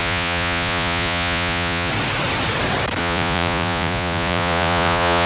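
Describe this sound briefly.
New Shepard booster's BE-3 liquid-hydrogen/liquid-oxygen rocket engine firing at ignition and liftoff: a loud, steady rushing roar across the whole range of pitch.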